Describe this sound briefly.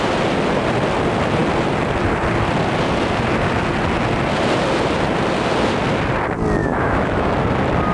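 Wind noise rushing over the onboard camera's microphone of a brushless electric RC plane in flight, with the motor's thin whine.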